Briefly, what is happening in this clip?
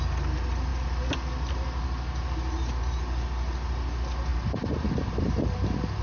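Steady low rumble of an idling vehicle engine.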